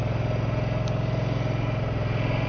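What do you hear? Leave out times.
Suzuki Boulevard M50's V-twin engine running under way as the motorcycle climbs.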